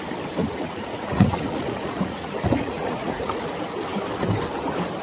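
River water running and lapping against a drift boat's hull, with a couple of soft knocks.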